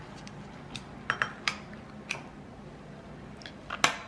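A metal ice cream scoop clinking and tapping against a bowl while ice cream is scooped out. There are about six short, sharp clicks spread out, the two loudest near the end.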